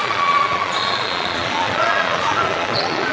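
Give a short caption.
Basketball game in a large gym: a ball bouncing on the hardwood court amid players' footwork, over steady crowd chatter and shouts that echo in the hall.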